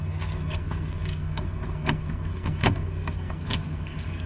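Scattered light footsteps and small handling clicks, irregular and about one every half second, over a steady low hum.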